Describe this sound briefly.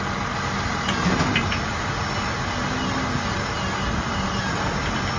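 Freightliner M2 106 grapple truck's diesel engine idling steadily.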